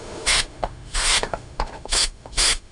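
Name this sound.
spray can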